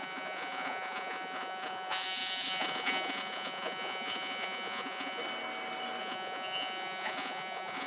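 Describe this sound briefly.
Electric forklift running with a milling machine on its forks: a steady hum with several thin whining tones from its motors.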